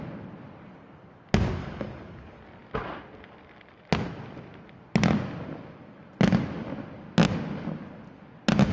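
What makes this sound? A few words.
fireworks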